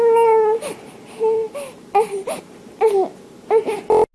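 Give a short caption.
Newborn baby crying.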